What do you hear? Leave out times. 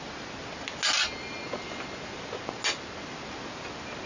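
Brass parts of an Optimus 1200M kerosene lantern being handled and fitted: scattered metallic clicks and clinks as the grip wheel is tightened and the lantern is put back together.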